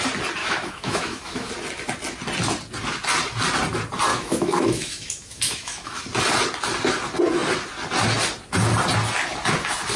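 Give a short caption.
Irregular rustling and soft handling noises as paper cards, a lanyard and a fabric pouch are packed away by hand.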